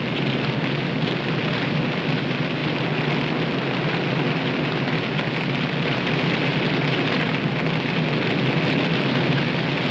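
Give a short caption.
A backfire burning uphill through conifer forest.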